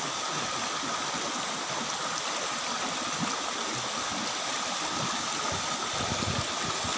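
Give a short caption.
Shallow waterfall stream rushing over flat rock in small cascades: a steady, even rush of water.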